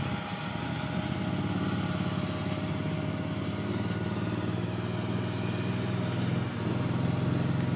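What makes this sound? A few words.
engine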